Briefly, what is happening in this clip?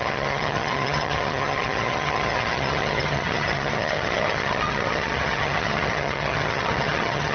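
Small electric motor of a toy tractor running steadily, an even whir with a faint high whine.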